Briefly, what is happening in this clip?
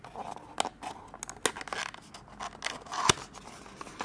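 Small cardboard box and clear plastic clamshell handled by hand while unboxing a diecast model car: scattered clicks and scrapes as the box's end flap is opened.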